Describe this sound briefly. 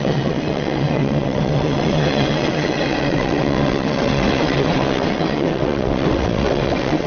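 Freight train rolling past close by: steady rumble of steel wheels on rail, with clickety-clack over the rail joints.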